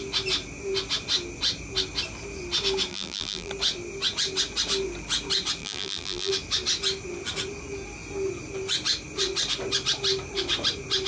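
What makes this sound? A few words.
bulbul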